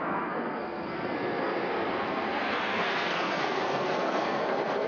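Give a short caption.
Jet noise from a close formation of nine BAE Hawk T1 jet trainers with Adour turbofan engines flying over.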